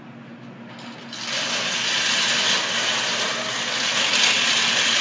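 FRC competition robot's electric drive motors and gearboxes whirring loudly as it drives across carpet, starting about a second in.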